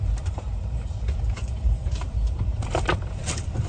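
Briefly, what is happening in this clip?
Jeep Wrangler JL Rubicon on 37-inch tyres driving over a snowy off-road track, heard from inside the cab: a steady low rumble of engine and tyres, with scattered knocks and thumps.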